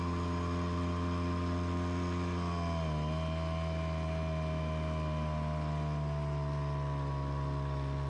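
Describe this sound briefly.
Small Yamaha 5 hp outboard motor running hard at full throttle.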